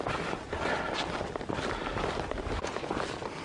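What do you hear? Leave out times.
A hiker's footsteps on a dirt trail covered in dry leaves, at a walking pace, with a few sharper knocks.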